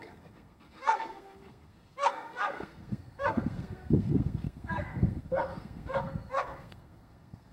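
A dog whimpering in short, high-pitched yips, about nine of them spread over several seconds with pauses in between.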